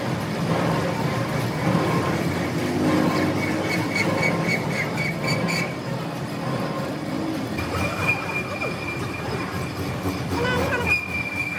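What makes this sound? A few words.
factory machinery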